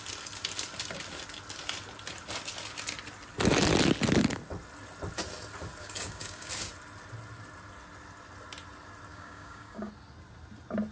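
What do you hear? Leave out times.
Pan of salted, oiled water heating on a gas stove, crackling and hissing as it nears the boil.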